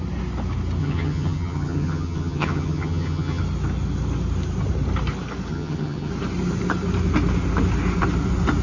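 15-inch gauge railway locomotives running: a steady low rumble, and from about three-quarters of the way in a quickening run of sharp clicks as a steam locomotive and its carriages move off past.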